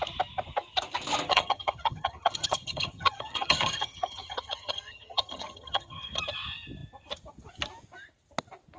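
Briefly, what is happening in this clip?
Chickens clucking over a quick run of sharp clicks and taps as a bird pecks in its water bowl.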